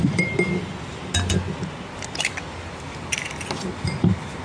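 Scattered light clinks and taps on a ceramic bowl as eggs are cracked into it, with two sharp knocks near the end from an egg struck on the rim.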